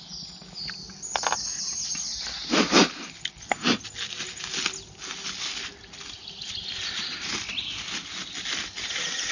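Small birds chirping and singing, with the crinkle and rustle of a plastic food bag being handled to get a block of cheese out, and a few sharp clicks, the loudest about three seconds in.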